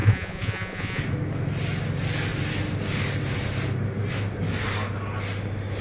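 Repeated rubbing strokes on a surface, somewhat irregular at roughly two a second, over a steady low hum.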